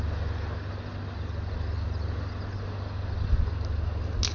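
A steady low drone under a faint even background hiss. Near the end come a couple of sharp clicks as the fishing lure is clipped onto its snap.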